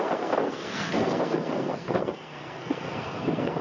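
Motorcycle engine running, mixed with wind rushing over the microphone.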